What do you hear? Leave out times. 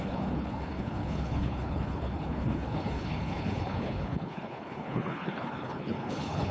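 EMD GP60 diesel locomotive's 16-cylinder 710 engine running as it moves slowly along with a string of cars, with steady rumble and faint high-pitched squealing now and then from the wheels on the rails.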